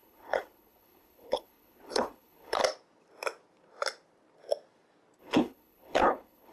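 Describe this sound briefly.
Freshly made fluffy slime of glue and shaving foam, just activated with borax solution, being kneaded and pressed by hand.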